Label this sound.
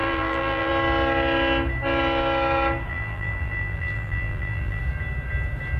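locomotive horn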